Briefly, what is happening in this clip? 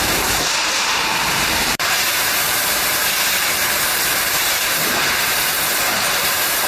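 BLM Adige CNC tube laser cutting machine running, a loud steady hiss that swells and eases.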